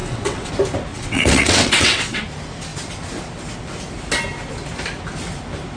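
A quick cluster of sharp knocks and clacks about one and a half seconds in, then a few lighter clicks later, from fishing reels and line spools being handled on a workbench.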